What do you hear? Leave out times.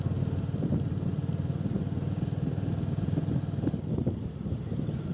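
Hero Glamour 125 motorcycle's single-cylinder engine running steadily while under way.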